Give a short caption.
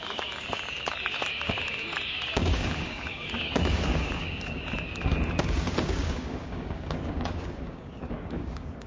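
Last fireworks crackling and popping over a crowd clapping and cheering.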